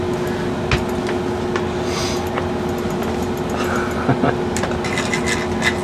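Studio room tone: a steady faint hum, with one sharp click about a second in and a few soft clicks later.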